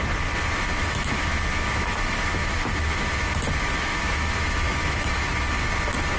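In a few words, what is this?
computer mouse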